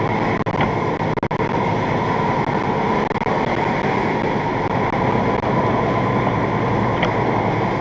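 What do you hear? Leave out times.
Steady engine and road noise inside a truck's cab cruising at highway speed on a wet road.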